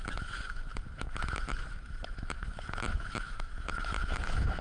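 Edges scraping and chattering over snow at speed, with wind rushing over the moving camera's microphone and many sharp clatters and knocks as it jolts along.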